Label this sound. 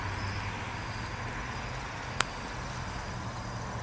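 motorcycle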